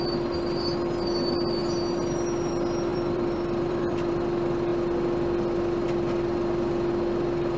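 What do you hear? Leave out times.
A 1996 NovaBUS RTS transit bus heard from on board, its Detroit Diesel Series 50 engine and Allison automatic transmission running.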